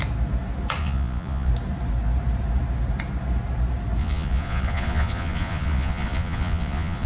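A spoon scooping a wet mix of ground beef and egg, with a sharp clink about a second in. About four seconds in, hot oil starts to sizzle as the mixture goes into the pan. A steady low rumble runs underneath.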